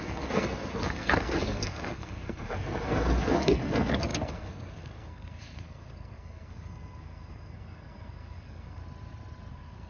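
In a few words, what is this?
pickup truck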